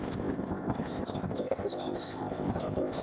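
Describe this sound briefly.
Motorboat running underway, a steady, dense drone of engine and water noise, with wind buffeting the microphone.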